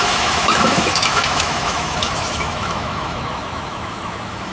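Kitchen sizzling of food frying, with a few light clinks of dishes and utensils in the first second or so. The sound fades out gradually.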